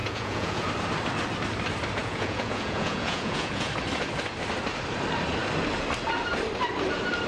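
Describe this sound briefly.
EMD SD40-2 diesel locomotive's air horn sounding the grade-crossing signal.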